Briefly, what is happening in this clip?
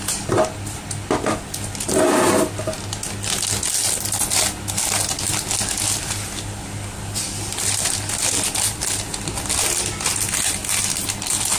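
Thin clear plastic bag crinkling and rustling in irregular spurts as a USB cable is worked out of it by hand, with a few louder handling noises among them.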